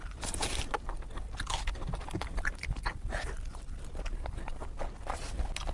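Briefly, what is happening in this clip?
A person chewing and biting meat in curry gravy, eaten by hand, with irregular wet mouth smacks and clicks.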